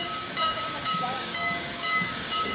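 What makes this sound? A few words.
steam locomotive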